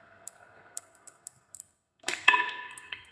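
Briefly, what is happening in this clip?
Marbles rolling down wooden marble-run tracks, rattling along the wavy grooves and clacking against the wood and each other. The rolling comes in several runs separated by short gaps.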